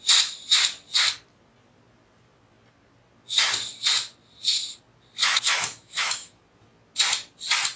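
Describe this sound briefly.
Airbrush spraying paint in about two dozen short hissing spurts, in quick groups with pauses between.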